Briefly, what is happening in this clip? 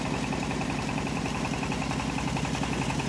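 Homemade band sawmill running, its blade sawing lengthwise through a hard jowar log.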